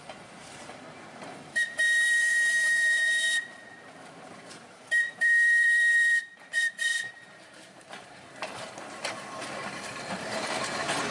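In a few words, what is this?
tram whistle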